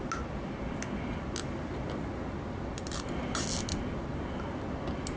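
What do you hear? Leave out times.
Light scattered clicks and short scrapes of a hand tool digging into a hard plastic action figure's elbow to free a snapped-off joint piece, over a faint steady hiss.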